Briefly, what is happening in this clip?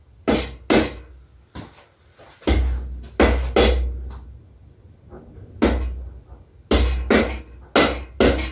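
Hammer strikes on a Honda K20A2 cylinder head to persuade it down onto the engine block: about two dozen sharp knocks in short, irregular runs with brief pauses between.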